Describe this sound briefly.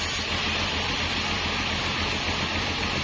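Sawmill bandsaw running and cutting lengthwise through a teak log: a steady hiss of the blade in the wood over the machine's low hum.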